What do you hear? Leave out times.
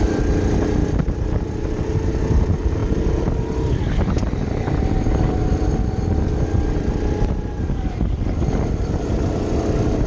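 Onboard sound of a racing kart's small engine, a Briggs & Stratton LO206, running under race load.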